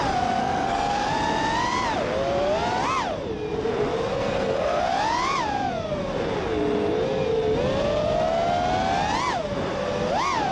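FPV quadcopter's motors and propellers whining, recorded on board. The pitch climbs sharply and falls back again and again as the throttle is punched and eased: near the start, about three seconds in, about five and a half seconds in, and twice near the end.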